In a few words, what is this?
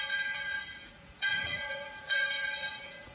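locomotive bell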